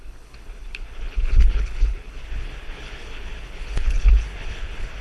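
Mountain bike descending a dirt woodland trail at speed: wind buffeting the ride camera's microphone with a heavy rumble that swells and eases, over the hiss of tyres on dirt. A few sharp knocks as the bike rattles over bumps.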